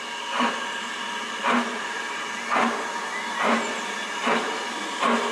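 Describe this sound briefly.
BR Standard Class 4MT 4-6-0 steam locomotive 75069 hauling a passenger train, its exhaust chuffs growing steadily louder as it approaches.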